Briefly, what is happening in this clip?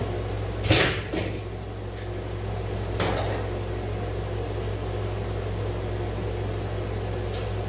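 Steady hum of a running window air conditioner, with a few sharp clicks and knocks from electrical cable and a metal outlet box being handled.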